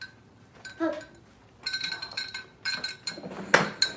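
Paintbrushes clinking against a glass jar of water: a series of light taps that each ring briefly, clustered in the second half.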